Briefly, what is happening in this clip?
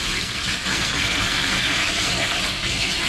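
Hot oil sizzling steadily in a large aluminium pot as slit green chillies and whole spices fry in it, the first tempering stage of a biryani masala.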